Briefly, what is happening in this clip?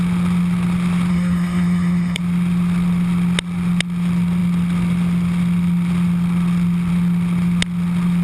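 Suzuki Hayabusa's inline-four engine running at a steady cruising speed, a constant even drone with no revving, mixed with rushing air.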